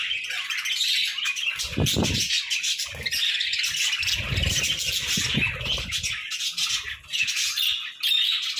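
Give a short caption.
A flock of budgerigars chattering and chirping nonstop, a dense high warbling of many birds at once, with occasional low thumps.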